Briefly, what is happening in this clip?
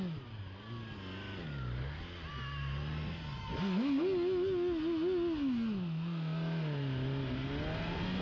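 A 2021 BMW S1000R's short-stroke inline-four engine under way, revved up and dropping back several times as the throttle is worked.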